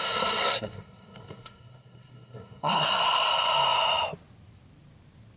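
A man's pained breathing: a short breathy exhale at the start, then a longer breathy sigh about three seconds in, lasting about a second and a half. He is wincing at the sting of peeling a dried pore strip off his nose.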